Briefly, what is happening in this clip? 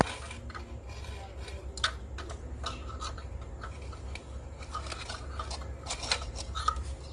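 Small screwdriver working the screws of a screw terminal block in a gate control panel, with wires pushed into the terminals.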